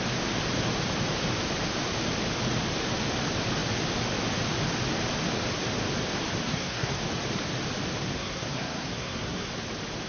Seven Lakes Dr, Tuxedo, NY, USA - Water Over The Rocks
Water running under an overpass into Lake Skannatati, Harriman State Park. The water runs from right to left over a series of rocks, the source of the water being Lake Askoti.
[Tascam DR-100mkiii & Primo EM-272 omni mics]